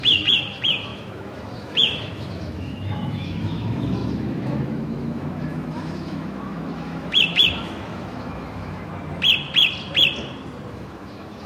at the entrance to the funicular, center of Zagreb - layers of history
birds, pedestrians, trams, funicular (120 years old, one of the shortest in the world)